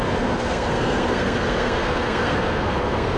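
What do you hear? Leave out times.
ATV (quad bike) engine running while riding, its pitch rising and falling with the throttle over a steady rush of noise.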